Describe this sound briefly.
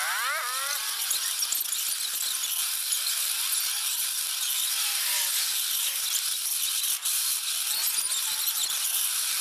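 Steady squeaking and rattling of a child's bicycle rolling along pavement, heard close up from a camera mounted on the handlebars.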